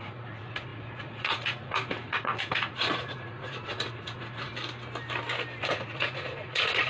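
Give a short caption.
Empty plastic water bottles being handled.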